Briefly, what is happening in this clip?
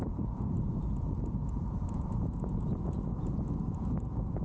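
Wind rumbling on a helmet-mounted camera's microphone with tyre noise on asphalt as an e-bike rolls along, peppered with scattered sharp clicks.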